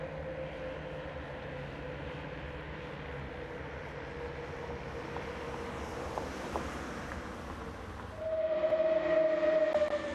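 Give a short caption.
Four Pioneer 200 light propeller aircraft flying in formation, their engines making a steady drone.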